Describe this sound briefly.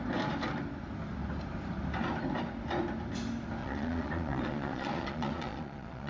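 Diesel engines of a Cat 320 excavator and a dump truck running, with repeated knocks and thuds as the excavator's bucket drops soil into the truck bed.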